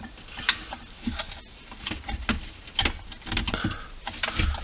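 Plastic head of a motorised zone valve being worked onto its brass valve body by hand, giving a scatter of faint, irregular small clicks and scrapes as it is lined up.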